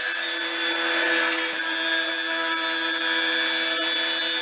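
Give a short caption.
Table saw running and ripping larch board, a steady motor hum under the cutting noise.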